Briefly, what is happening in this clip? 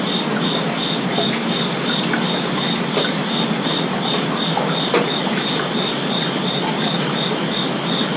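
Steady rainfall, an even hiss, with an insect chirping in a fast steady pulse on one high note throughout. A few louder single drips tick out.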